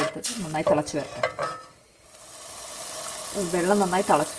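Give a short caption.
A wooden spatula knocks and scrapes in a stainless steel pot of water with salt and a little oil.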